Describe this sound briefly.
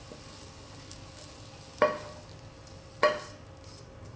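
Fried rice sizzling in a hot wok while a wooden spatula stirs it.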